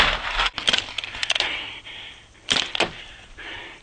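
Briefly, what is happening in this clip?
Paintball markers firing.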